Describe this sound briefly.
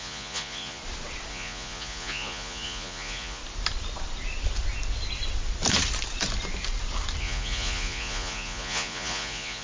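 Small birds chirping faintly in the forest.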